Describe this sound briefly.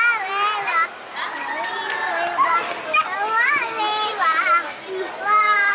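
A toddler's high voice singing in short phrases, some notes held, amid the sound of children playing.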